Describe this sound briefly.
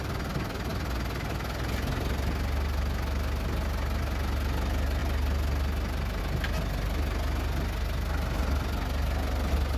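Tractor diesel engine running steadily while driving, heard from inside the cab: a deep, even drone.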